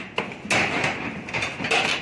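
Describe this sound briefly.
Rebar being tied with tie wire and a hooked twisting tool: irregular metal clicks, taps and scraping of wire against the steel bars.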